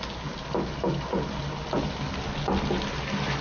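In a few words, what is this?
stirring spoon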